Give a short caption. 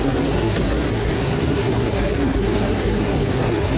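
Newtec Celox potato grading line running with fingerling potatoes, its conveyors and elevators carrying the potatoes: a steady, low machinery noise that holds constant throughout.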